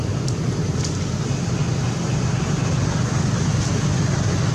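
Steady low rumble with an even hiss over it, outdoor background noise, with two brief high clicks or chirps about half a second and a second in.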